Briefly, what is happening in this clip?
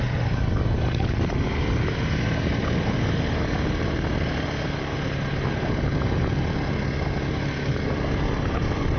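An ATV (quad bike) engine running while the bike is ridden across wet sand, heard from the rider's seat.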